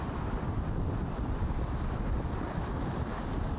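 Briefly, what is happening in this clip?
Wind buffeting the microphone over water rushing along the hull of a Bull 7000 sailing yacht under sail in choppy sea.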